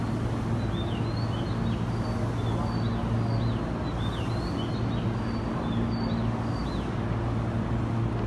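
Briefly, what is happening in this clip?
Steady electric hum of a standing Tobu Tojo Line train's onboard equipment.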